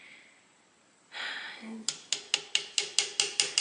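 Small hammer tapping a brass punch against a Singer 66's needle bar: a quick, even run of light metallic taps, about six a second, starting about halfway through. The taps are driving the stiff needle bar down so it can be pulled out of its clamp.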